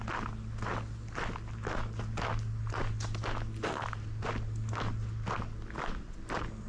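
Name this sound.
footsteps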